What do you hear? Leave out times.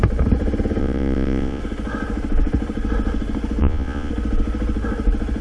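Dirt bike engine running as the bike rides a rough forest trail, with scattered knocks and rattles.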